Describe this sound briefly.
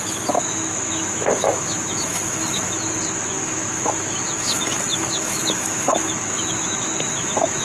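Dominique hen and her young chicks: the chicks peep with many short, high chirps while the hen gives occasional low clucks, fairly quiet, over a steady high insect drone.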